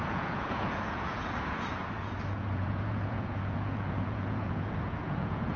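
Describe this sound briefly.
Road traffic noise: a steady rush of passing vehicles.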